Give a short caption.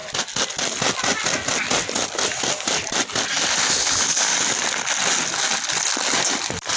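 Plastic packet crinkling as dry grains are shaken out of it into a steel bowl of crushed dry noodles, with a steel spoon in the dry mix. A quick stream of ticks and rustles runs throughout, with two stretches of steadier hiss where the grains pour.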